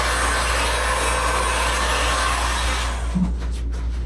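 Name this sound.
heat gun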